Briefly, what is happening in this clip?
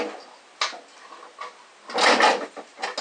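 Parts of a CRT monitor being handled while it is taken apart.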